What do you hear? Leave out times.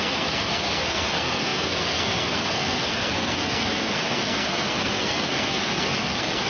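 Steady rushing of running water, such as a rain-forest stream or waterfall.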